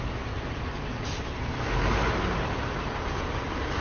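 Diesel bus engines idling, a steady low rumble that grows louder about two seconds in, with a short hiss of released air-brake air about a second in.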